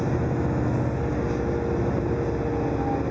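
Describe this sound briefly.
Interior sound of a dieselized New Flyer C40LF city bus under way: its Detroit Diesel Series 50 inline-four diesel engine and Allison automatic transmission running steadily, with road noise, as heard from the passenger cabin.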